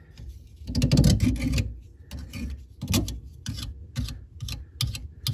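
Short scraping strokes, about two a second, on the cut rim of a black ABS drain pipe, taking off the rough edge left by the saw.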